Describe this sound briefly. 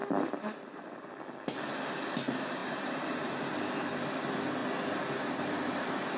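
Hitachi TRK-8240RM boombox radio being tuned between stations.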